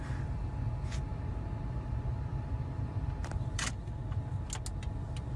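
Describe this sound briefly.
Car cabin noise from a slowly moving car: a steady low engine and road rumble.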